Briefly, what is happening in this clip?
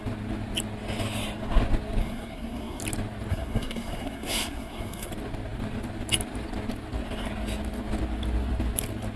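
Close-miked eating: wet chewing and mouth clicks.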